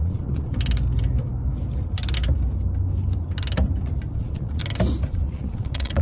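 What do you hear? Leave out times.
Hand ratchet being worked back and forth on a corroded engine bolt.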